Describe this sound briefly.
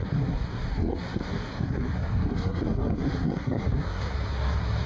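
Wind buffeting the camera microphone, a loud, uneven rumble over street noise.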